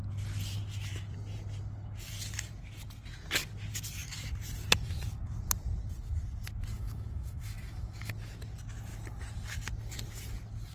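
Hands handling black plastic drip-line tubing and a small fitting right at the microphone: rubbing and rustling, with a few sharp plastic clicks about three and a half, five and six seconds in, over a steady low hum.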